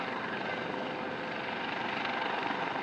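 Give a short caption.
US Coast Guard MH-65 Dolphin helicopter hovering low.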